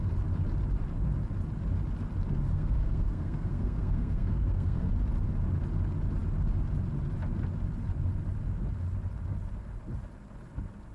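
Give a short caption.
Car interior in heavy rain.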